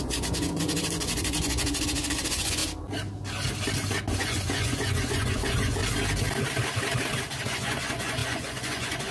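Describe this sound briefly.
Cake batter being mixed in a plastic bowl.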